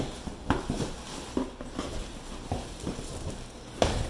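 A cardboard shipping box and the plastic bag inside it being handled while unpacking, giving a string of light taps and rustles and a louder rustle near the end.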